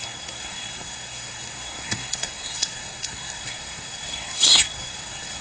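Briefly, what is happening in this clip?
Evening grosbeak pecking and cracking seeds on a feeder tray close to the microphone: scattered light clicks.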